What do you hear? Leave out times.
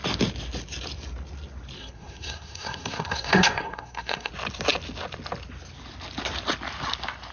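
Knife cutting through the crisp, charred skin and meat of a whole roasted lamb, with many small cracks and clicks as the crust breaks.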